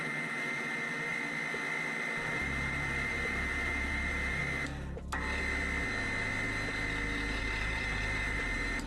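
Electric motor of a homemade roller bender running with a steady whine, driving its belt and gear reducer. It cuts out briefly about four and a half seconds in and then runs again.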